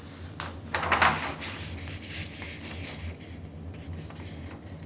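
A large sheet of drawing paper rustling as it is handled and lifted up. The loudest rustle comes about a second in, with fainter rustles and taps after it.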